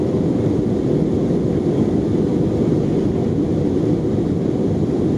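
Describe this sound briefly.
Steady low roar of engine and airflow noise inside the passenger cabin of an Airbus A319 jet airliner, heard from a window seat.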